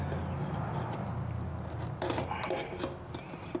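Small metal clicks and knocks as a clutch fork and throwout bearing are slid onto a manual transmission's input-shaft bearing retainer and lined up by hand, a cluster of them in the second half. A low hum fades out in the first second.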